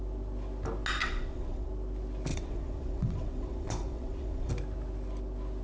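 Metal kitchen tongs clicking and tapping against a ceramic plate as roast potato wedges are set down: a handful of sharp separate clicks, the loudest about a second in, over a faint steady hum.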